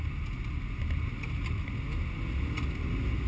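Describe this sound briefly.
Suzuki Hayabusa motorcycle engine pulling away from a stop and accelerating.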